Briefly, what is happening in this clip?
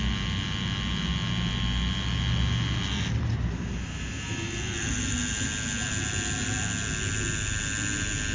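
Pen-style cartridge tattoo machine buzzing with its needle working into skin.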